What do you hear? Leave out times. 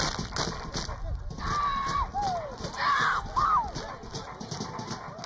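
Seated group dancers in a Samoan siva keeping a fast, steady beat of claps and slaps, with short shouted calls that fall in pitch.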